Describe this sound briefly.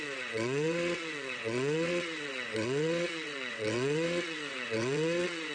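Stihl FS 250 brush cutter's two-stroke engine, new, revved by repeated throttle blips, each rising and falling back. A few quick blips come first.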